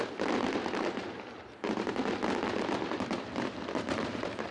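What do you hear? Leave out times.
A string of firecrackers going off in fast crackling volleys.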